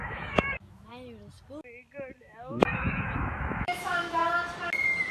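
Voices, among them short, high, wavering calls in a quieter stretch in the middle, set between two spells of steady background noise.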